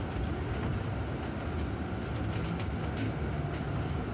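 Steady rumble of an airport passenger bus heard from inside its cabin as it drives across the apron, with a few light clicks and rattles about two and a half to three seconds in.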